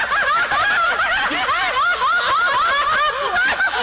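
Many people laughing together after a joke's punchline: a steady wash of overlapping laughter with no talk.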